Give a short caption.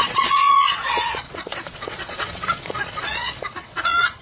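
Rosecomb bantam chickens clucking and calling.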